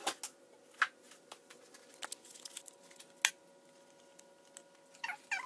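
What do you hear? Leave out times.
Plastic bottles, containers and hair tools being handled and set down: scattered clicks, knocks and light clatters, over a faint steady hum.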